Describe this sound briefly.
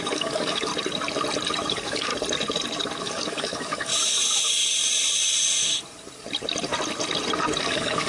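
Scuba regulator breathing heard underwater.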